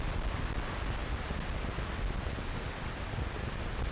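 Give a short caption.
Wind rushing hard over the microphone from an open-top convertible moving at highway speed, with tyre and road noise underneath.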